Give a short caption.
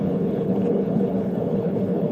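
A steady whirring hum of running shop equipment, with light metal clinks as the red-hot D2 steel blank is set between the hollow bevel dies of a forging guillotine.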